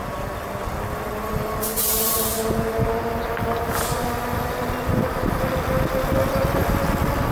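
Electric bike's motor whining at a steady pitch that climbs slowly as it speeds up, over a low rumble. A short hiss about two seconds in.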